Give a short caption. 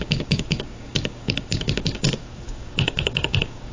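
Linear mechanical keyboard switches with Kailh burgundy stems, in YOK and vintage Cherry black housings and lubed with Tribosys 3204, pressed and released on a switch tester. The presses come in quick bursts of rapid strokes, each a sharp clack, with short pauses between bursts.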